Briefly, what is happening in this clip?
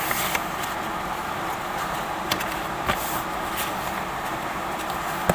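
A sheet of paper handled and folded by hand.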